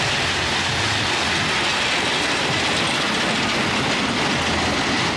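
Small funfair roller coaster's cars running along their steel track: a steady noise of wheels on rails that drops out briefly near the end.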